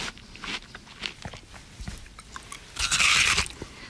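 A dachshund biting and chewing at a hot dog held on a fork: small scattered mouth clicks, then a louder crunching bite a little after three seconds in.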